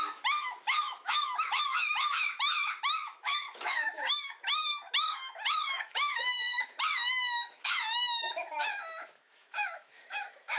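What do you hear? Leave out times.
A litter of Cane Corso puppies whining and yelping together in many overlapping high, bending cries: hungry puppies crying for food.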